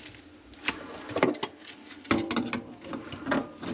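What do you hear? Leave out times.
Drain snake working through a grease-clogged kitchen sink drain line.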